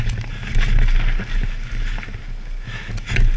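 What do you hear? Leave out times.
Downhill mountain bike at race speed on a dirt track: wind rushing over the rider-mounted microphone, the knobby tyres rumbling over the dirt, and frequent sharp knocks and rattles as the bike hits bumps and roots.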